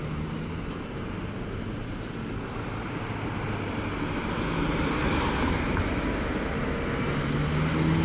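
Road traffic: cars passing with engine hum and tyre noise, swelling as an SUV goes close by about halfway through and again near the end, when an engine tone rises in pitch.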